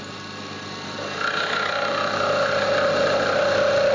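Jet benchtop metal lathe with a CNC conversion running: a steady motor whine that grows louder about one and a half seconds in, then holds.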